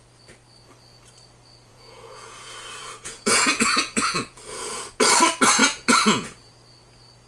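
A man coughing hard in two fits, about four coughs and then, after a short pause, about three more, preceded by a soft rising hiss.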